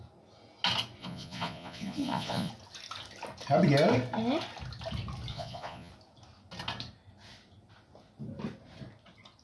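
A metal knife scrapes and clinks against a ceramic plate as food is served, with a sharp clink about half a second in and a few lighter ones later. A short voice sounds about three and a half seconds in.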